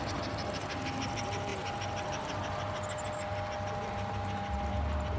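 Electric model passenger train running along the track, its motor giving a steady hum over a low rumble. A fast, even clicking of the wheels over the rail joints, about five clicks a second, fades out about two-thirds of the way through.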